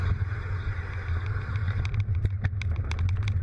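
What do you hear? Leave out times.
Mountain bike rolling along a dry dirt and gravel trail, heard from a camera mounted on the bike: a steady low rumble with constant rattling clicks as the bike jolts over the rough ground.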